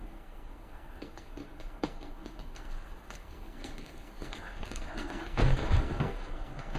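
A dog's snowball-clumped paws clicking and tapping on a linoleum floor as it moves about, the taps coming faster and closer together. A louder burst of knocks and thuds about five and a half seconds in.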